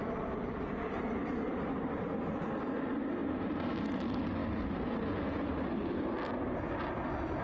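Jet noise from an F-22 Raptor's twin Pratt & Whitney F119 turbofan engines as the fighter flies its display overhead: a steady, loud, deep rumble.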